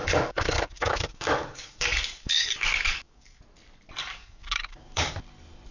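A kitchen knife chopping scallions on a bamboo cutting board in quick, even strokes, about three to four a second, followed by a few scattered taps and one sharp knock about five seconds in.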